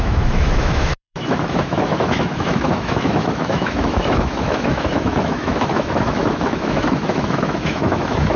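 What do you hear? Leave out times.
Heavy hailstorm.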